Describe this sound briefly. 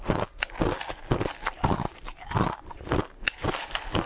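Chunks of hard crushed ice bitten and chewed between the teeth: rapid, continuous crisp crunching.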